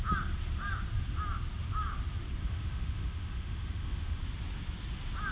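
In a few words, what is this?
crow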